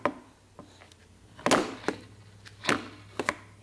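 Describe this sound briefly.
A toddler's spoon knocking and clattering on a high-chair tray: a handful of irregular sharp knocks.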